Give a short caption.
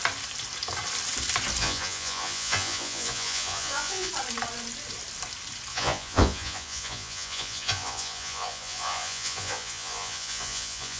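Sliced onions sizzling in hot oil in a non-stick frying pan, stirred with a wooden spatula that knocks against the pan now and then.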